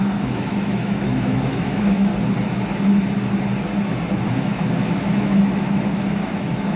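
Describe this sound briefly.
Rhaetian Railway electric train running on the metre-gauge Bernina line, heard from the cab.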